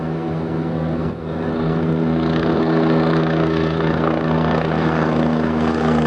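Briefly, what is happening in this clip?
Boeing 787-9 jet engines running at taxi power.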